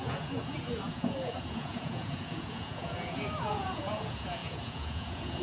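Narrow-gauge steam locomotive 762 hissing steadily as it runs light slowly into the station, with faint voices talking in the background.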